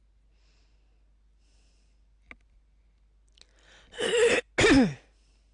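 A person sneezing loudly once, about four seconds in: a short intake of breath, then two sharp bursts with falling pitch. A single faint click comes about two seconds in.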